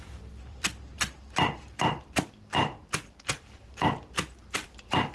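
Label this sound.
knife chopping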